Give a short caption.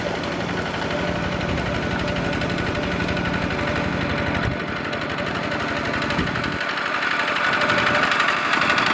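Two-wheel walking tractor's single-cylinder diesel engine (Kubota RT140) running steadily under load while plowing wet paddy mud. Its pitch and tone change abruptly a few times.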